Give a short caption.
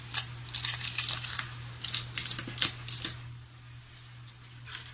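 Blue painter's tape being peeled off the edges of a watercolour painting: a run of short tearing rips as the tape lifts from the paper.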